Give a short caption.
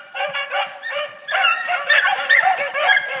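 A pack of beagles baying together while running a rabbit's trail.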